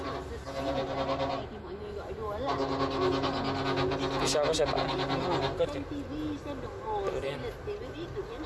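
Singing with long held, wavering notes playing from the car's FM radio through the cabin speakers, with a sharp click about four and a half seconds in.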